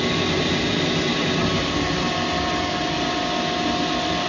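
Awenta bathroom extractor fan running after being switched on, very loud: a steady whine over an even rush of noise.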